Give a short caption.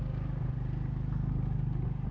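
Motorcycle engine running steadily while riding, a continuous low drone.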